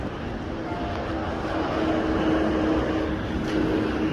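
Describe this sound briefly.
Street traffic: a motor vehicle passing close by.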